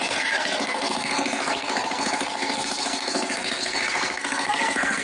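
A small engine running steadily at an even speed, with a fast, regular firing rhythm.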